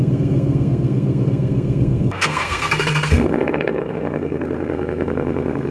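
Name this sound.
car exhaust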